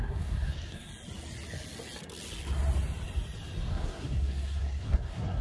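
BMX bike rolling over skatepark concrete, with the clicking of a coasting freewheel hub and wind rumbling on the phone's microphone, heaviest about two and a half seconds in and again near the end.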